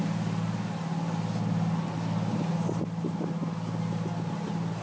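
Fishing boat's engine running steadily underway, a low even drone with wind and sea noise over it. A single sharp knock about three seconds in.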